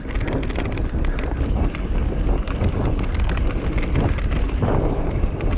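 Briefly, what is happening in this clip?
Mountain bike ridden over slickrock: wind rumbling on the chest-mounted camera's microphone, with the tyres and bike rattling in quick clicks and knocks over the rock.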